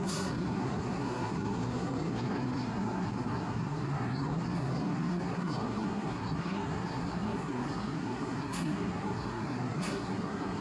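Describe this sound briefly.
Distant city traffic rumbling steadily, with small birds chirping over it in short, repeated high notes.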